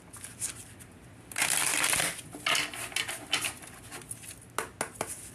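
Tarot cards being shuffled and handled by hand. There is a louder rush of shuffling about one and a half seconds in, with scattered light snaps and clicks of cards around it.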